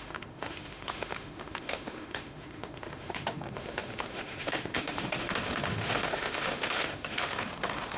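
Paper gift bag rustling and crinkling as it is opened and its contents pulled out, with irregular sharp crackles that get busier in the second half.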